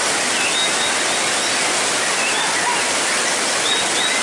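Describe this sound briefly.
Heavy rain pouring on a roof, a loud steady rush throughout, with a white-rumped shama singing through it in short runs of quick repeated notes, several times.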